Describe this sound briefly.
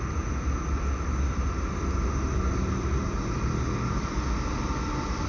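Koleje Mazowieckie electric multiple unit approaching and pulling into the station. The rumble grows louder as it comes alongside, with whines that fall in pitch as it slows.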